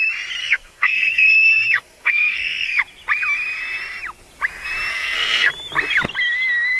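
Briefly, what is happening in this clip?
White-tailed eaglets begging for food while being fed, a run of high, drawn-out whining calls.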